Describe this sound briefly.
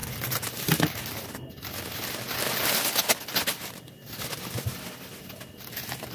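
Plastic mailer bag and bubble wrap crinkling and tearing as a parcel is unwrapped by hand.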